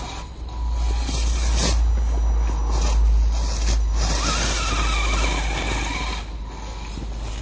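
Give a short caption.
Axial SCX10 scale RC crawler's electric motor and gear drive whining as it crawls through snow, with a scraping crunch of tyres in the snow.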